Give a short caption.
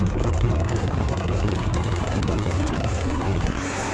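Fuel altered dragster's supercharged nitromethane V8 running steadily, loud enough to distort the recording.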